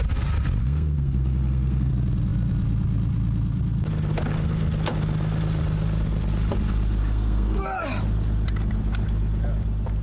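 Turbocharged BMW M20B25 2.5-litre straight-six idling steadily just after being started, left to warm up, with a brief dip about eight seconds in.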